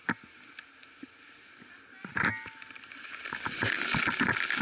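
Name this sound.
skis on snow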